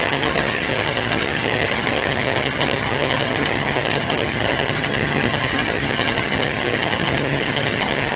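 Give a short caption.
WAP-7 electric locomotive hauling a long rake of ICF passenger coaches past at speed.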